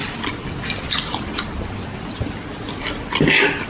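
Close-miked chewing of soft, creamy pasta, with small wet mouth clicks scattered through. A louder, brief sound comes near the end.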